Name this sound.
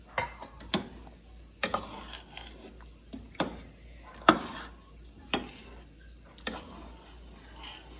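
ladle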